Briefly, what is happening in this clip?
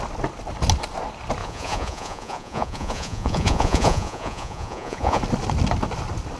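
Mountain bike clattering down a rocky, leaf-covered trail: tyres knocking over rocks and roots, with irregular sharp clicks and rattles from the bike over a steady low tyre and wind noise.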